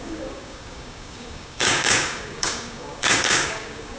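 Airsoft electric pistol firing five shots in sharp cracks, each with a short echo: a quick pair about two seconds in, a fainter single shot, then another quick pair a little after three seconds.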